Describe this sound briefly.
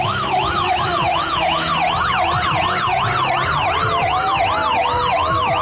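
Police escort sirens sounding loud and continuous.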